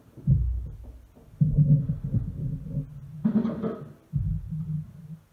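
A few dull, low thumps, each with a low rumble trailing after it, and a brighter knock about two-thirds of the way through, as the drummer handles things at his drum kit.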